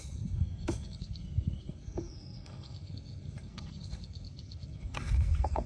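Thin, slowly falling whistles of bird calls over scattered light knocks and clicks. Near the end comes a louder clatter and glugging as cooking oil is poured from a bottle into a wok.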